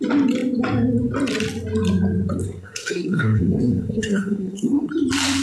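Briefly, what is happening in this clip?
Close-up sounds of a person eating: chewing with many short wet clicks and smacks.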